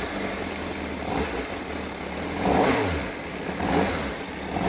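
Honda CBR1000RR-R Fireblade SP's inline-four engine idling through its stock titanium Akrapovič exhaust just after starting. It is given short throttle blips about once a second, the biggest about three seconds in.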